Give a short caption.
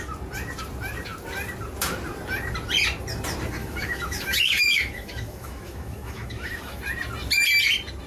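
A room of cage birds, parrots and finches, chirping continuously.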